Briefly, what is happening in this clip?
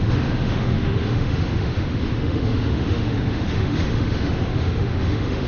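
Freight cars loaded with highway trailers rolling past, their steel wheels rumbling steadily on the rail.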